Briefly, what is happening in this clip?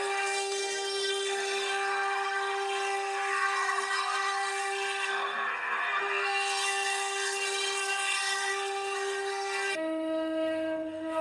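Train horn blowing in long, steady blasts.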